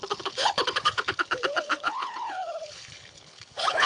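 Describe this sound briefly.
Water from a running garden hose splashing and spattering over a person and the ground.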